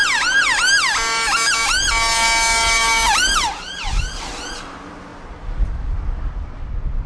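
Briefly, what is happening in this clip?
Ambulance siren on a Mercedes Sprinter, first sounding a slow wail.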